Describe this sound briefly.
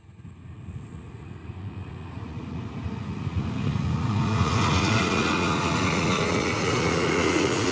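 Airliner passing close by.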